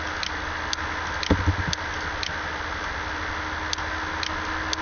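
Computer mouse clicking: a few short, quiet clicks scattered over a steady background hiss and hum. A soft low thump comes about one and a half seconds in.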